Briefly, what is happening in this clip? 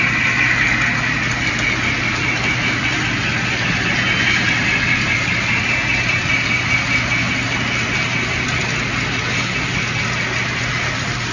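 Engine sound from sound-equipped HO scale model diesel locomotives running steadily as the model freight train rolls past, with a high whine that wavers in pitch over the rolling noise.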